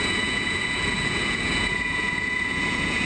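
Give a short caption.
UH-60 Black Hawk helicopter running on the ground with its rotor turning: a loud, steady turbine whine over a constant rushing noise.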